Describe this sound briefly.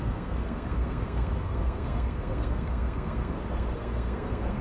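Busy city street traffic noise: a steady, dense rumble of passing vehicles.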